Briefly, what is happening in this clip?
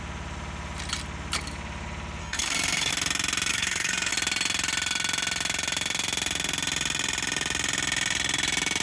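Hydraulic rock breaker on a Yanmar YB1200 mini excavator hammering into rock in rapid repeated blows, over the machine's running engine.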